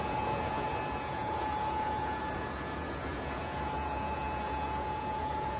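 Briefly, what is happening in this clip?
Kündig wide belt sander running steadily: an even machine hiss with a constant mid-pitched whine.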